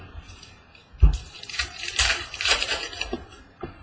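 A thump about a second in, then a trading-card pack's foil wrapper crinkling and tearing for about two seconds, and a single click near the end.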